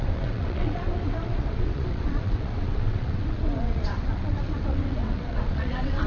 國立台灣大學公共衛生學院, Taipei City - In the Plaza
In the Plaza, Under the tree, Group of elderly people and their care workers, Traffic Sound, Bird calls
5 July, ~16:00